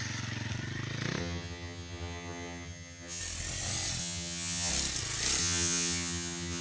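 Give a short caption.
Kawasaki 230 dirt bike's single-cylinder four-stroke engine revving and pulling away as it rides off-road, its pitch rising and falling with the throttle.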